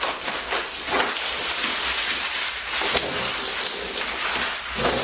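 Bubble wrap and plastic film crinkling and rustling continuously as they are pulled off a packaged race seat, with many small crackles.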